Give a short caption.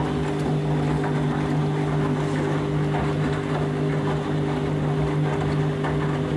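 Candy Grand'O Vita front-loading washing machine tumbling a wet load in rinse water: a steady motor hum with water sloshing and splashing against the door glass.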